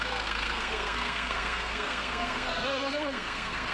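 A vehicle engine idling steadily with a constant low drone, and people's voices faintly in the background in the second half.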